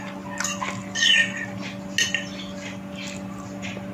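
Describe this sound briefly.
Metal fork clinking and scraping on a ceramic plate as the last noodles are picked up: scattered short strokes.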